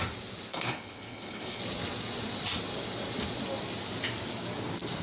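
A spatula clattering and scraping against a nonstick frying pan as vegetables are stirred in hot oil: a quick run of taps at the start, single knocks about a second and two and a half seconds in, over a faint steady sizzle. A few light clicks come near the end.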